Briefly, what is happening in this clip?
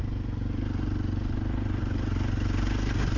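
Kawasaki KLX 230's single-cylinder four-stroke engine running under changing throttle while the dirt bike rides a rough dirt trail.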